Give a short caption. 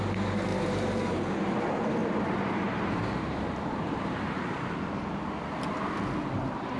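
A distant engine drone.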